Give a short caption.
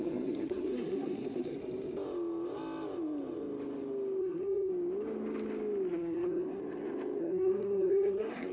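1/10-scale RC car's motor whining as it is driven, the pitch rising and falling over and over with the throttle.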